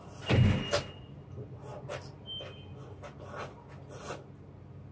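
Ramen noodles slurped in one loud, hissing slurp about half a second in, followed by soft, scattered chewing and mouth sounds.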